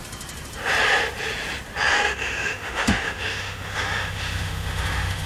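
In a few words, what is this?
breathing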